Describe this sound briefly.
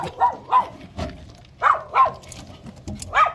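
A dog barking again and again in quick runs of two to five barks, with pauses between the runs.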